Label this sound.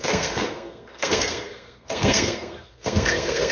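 lawn mower engine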